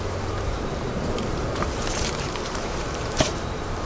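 Honeybees humming faintly and steadily over an open, freshly smoked hive, with a few faint clicks.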